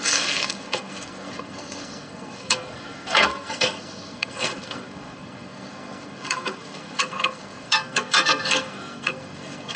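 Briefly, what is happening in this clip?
Metal-on-metal clinks and knocks as a steel C-clamp and threaded rod are handled and set against a steel axle truss.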